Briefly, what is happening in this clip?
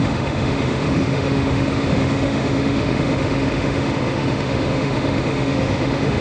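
Mercedes-Benz Citaro Facelift city bus engine running steadily at an idle-like speed, a low, even drone with no revving.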